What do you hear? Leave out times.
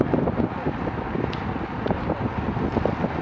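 Wind buffeting a Garmin VIRB action camera's microphone while moving, a dense rushing noise with many small rattles and clicks through it.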